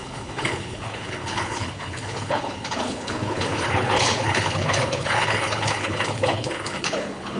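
Janitorial cart rolling across a hard floor, its wheels rumbling and the cart rattling with many small clicks. It is loudest in the middle and dies down near the end.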